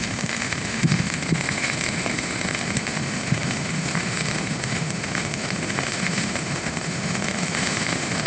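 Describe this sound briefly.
Wildfire burning through dry grass and shrubs: a steady hiss dense with fast crackles and small snaps.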